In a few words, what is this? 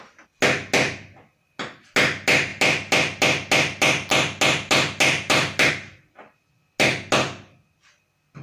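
hammer drill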